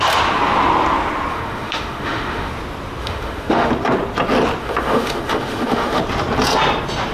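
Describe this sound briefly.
Hand work on the front grille of a Mercedes W211 as its retaining screws are undone: scattered clicks, knocks and scrapes of tool, screws and plastic grille.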